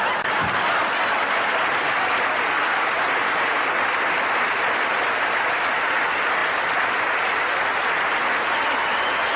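Large audience applauding steadily: the ovation at the end of a comedian's roast routine.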